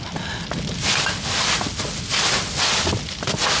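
Dry straw rustling in several bursts as a pile of it is pulled aside by hand.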